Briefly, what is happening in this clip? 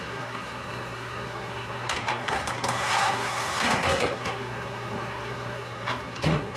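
A built-in oven's fan running with a steady low hum, while a metal baking tray is slid onto the oven rack with scraping and rattling.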